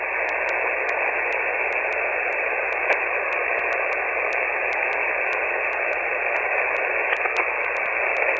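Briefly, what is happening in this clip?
Shortwave receiver tuned to 14.325 MHz upper sideband on the 20-metre amateur band, giving a steady hiss of static between transmissions with a few small clicks and crackles.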